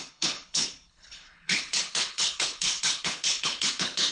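Small hammer from a shelving kit tapping repeatedly on a black steel shelf upright: a few quick strikes, a brief pause about a second in, then a steady run of about five sharp taps a second.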